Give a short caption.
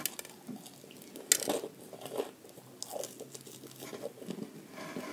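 A person biting and chewing a fried chicken leg piece: scattered short crunches and clicks of the dry, crunchy crust and meat being bitten and chewed.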